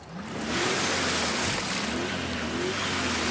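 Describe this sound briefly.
SUV engine revving hard with its wheels spinning on a muddy track: the car is stuck.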